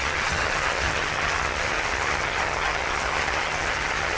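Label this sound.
audience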